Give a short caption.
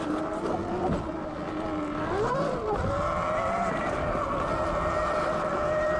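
Sur Ron Light Bee X electric dirt bike's motor whining.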